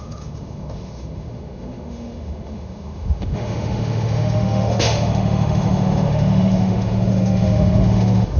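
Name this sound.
car engine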